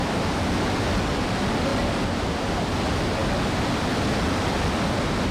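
Waterfall plunging into its pool, with water rushing between boulders close by: a loud, steady roar of water.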